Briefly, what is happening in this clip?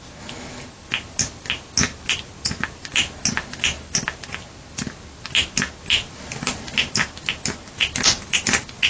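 A run of sharp, light clicks and taps, like small objects being handled. A few scattered ones come first.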